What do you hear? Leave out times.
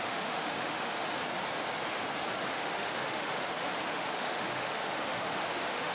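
Steady rush of a fast-flowing river running over rocks.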